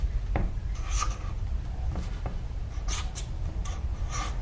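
Marker pen writing on paper, faint short scratchy strokes coming a few at a time as numbers are drawn.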